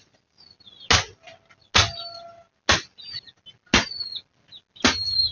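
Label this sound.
hoe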